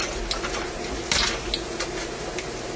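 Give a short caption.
Sharp clicks and faint ticks from fingers working a magic eye tube socket and its wires loose on a vacuum tube radio chassis.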